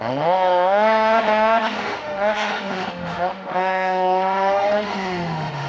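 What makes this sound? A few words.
off-road vehicle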